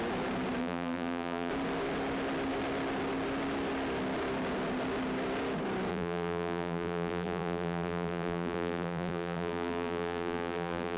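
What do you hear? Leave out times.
Traxxas Slash 2WD RC truck heard from its onboard camera: the brushed electric motor and drivetrain whining under power, with tyre noise from the gravel and asphalt.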